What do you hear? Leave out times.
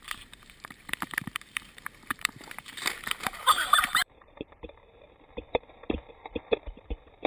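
Irregular clicking and rattling of a ride over wet pavement.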